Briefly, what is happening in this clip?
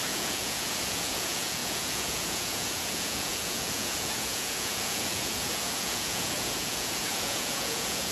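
Waterfall plunging into a pool: a steady, unbroken rush of falling water.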